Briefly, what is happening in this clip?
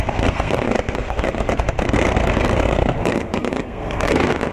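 Finale barrage of aerial firework shells bursting, a dense run of bangs and crackles with hardly a gap.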